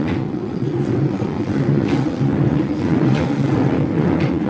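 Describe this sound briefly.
Earthquake simulator running: a loud, steady low rumble with many knocks and rattles running through it.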